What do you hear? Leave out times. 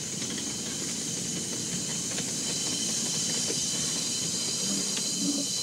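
7¼-inch gauge miniature steam locomotive hissing steadily as it works its train, with a low rumble and a few light clicks.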